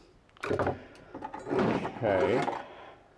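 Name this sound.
drill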